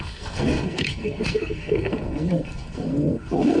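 Racing pigeons cooing, low and soft, with two sharp clicks about a second in.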